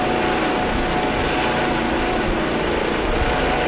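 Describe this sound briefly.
Helicopter running steadily, a constant turbine whine over engine and rotor noise.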